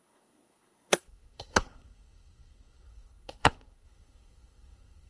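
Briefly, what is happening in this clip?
Compound bows shot at a straw-bale target.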